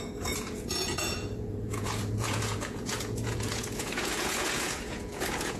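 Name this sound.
dishes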